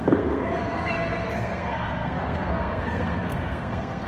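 A single heavy thud about a third of a second in, echoing in a large hall, over a background of distant voices.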